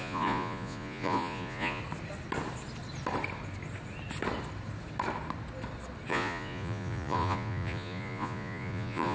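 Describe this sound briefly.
Tennis balls struck on racket strings in a volley rally at the net.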